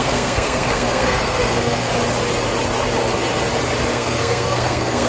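1934 Lionel work train running on toy train track: a steady whir and rumble of its electric motor and wheels, with a low hum underneath.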